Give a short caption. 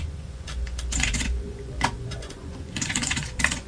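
Typing on a computer keyboard: several short bursts of key clicks with pauses between them.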